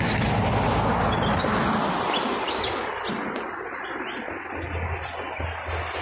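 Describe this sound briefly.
Wild birds chirping and whistling in short calls over a steady hiss.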